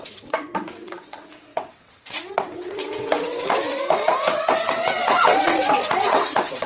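Clattering taps and knocks on homemade percussion instruments made from recycled objects, stopping briefly about two seconds in. About half a second later several overlapping wavering, gliding pitched sounds come in over the tapping.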